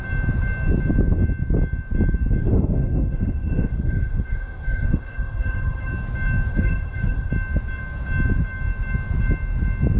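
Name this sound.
train horn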